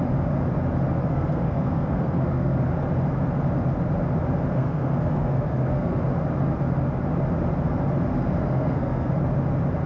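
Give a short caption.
Steady cabin noise inside a Boeing 737-800: a low, even drone from its CFM56-7B turbofan engines under a constant rushing hiss, with no change in level.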